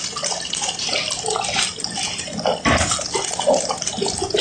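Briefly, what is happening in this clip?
A thick chicken-and-bean tomato stew bubbling in a steel pot at a full boil, with faint irregular blips and pops.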